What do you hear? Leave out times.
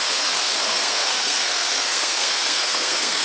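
Loud, steady rushing noise from the Toyota Supra's 2JZ-GTE engine with a Garrett GT47 turbocharger running on a dyno.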